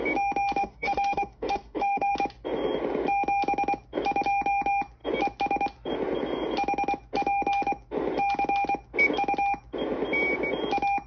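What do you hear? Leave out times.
Morse code tones from a QRP CW transceiver's speaker over steady receiver hiss.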